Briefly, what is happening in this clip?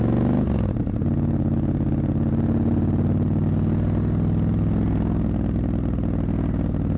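Triumph Scrambler 1200 XC's 1200 cc parallel-twin engine, ridden at low speed in stop-and-go traffic. It is given several short pulls of throttle that raise and drop its pitch.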